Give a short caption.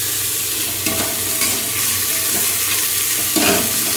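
Masala sizzling in hot oil in an aluminium pressure cooker, stirred with a metal ladle that scrapes and clicks against the pot.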